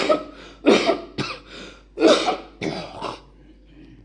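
A man coughing into a close microphone: a run of about five harsh coughs over some three seconds.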